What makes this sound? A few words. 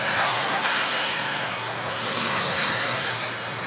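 whistle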